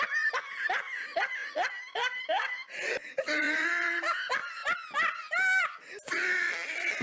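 A person laughing hard in quick repeated bursts, about three or four a second, with a few longer, higher-pitched cries.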